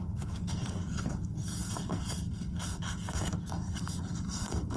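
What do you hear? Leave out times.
Paper rustling softly as the pages of a handmade journal are leafed through and turned by hand.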